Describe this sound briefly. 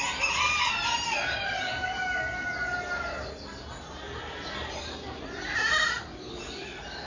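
Caged show chickens calling.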